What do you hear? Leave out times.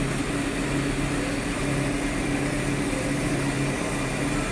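John Deere tractor engine running steadily while driving on the road, heard from inside the cab.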